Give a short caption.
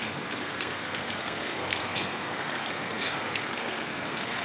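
Heavy rain falling steadily on a wet brick-paved rooftop, a constant hiss of rain on hard ground.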